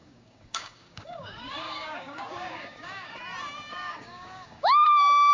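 Softball bat hitting the ball with a sharp crack about half a second in, followed by excited shouting and cheering from spectators and players. Near the end comes one long, loud held yell, the loudest sound.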